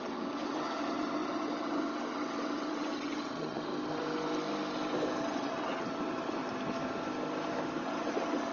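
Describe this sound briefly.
Outboard motor running at a steady pace, pushing the boat through the water, with wind buffeting the microphone.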